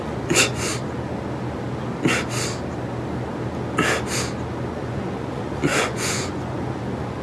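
A man's sharp breaths while doing push-ups: a quick double puff with each repetition, about one repetition every two seconds, five in all.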